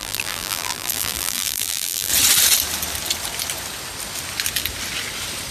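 Leaves and twigs rustling, with a few small clicks and snaps, as a hand moves through dense bushes; the rustle is loudest about one and a half seconds in.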